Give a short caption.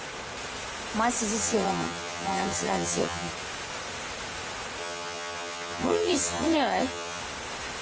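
A steady hiss of background noise.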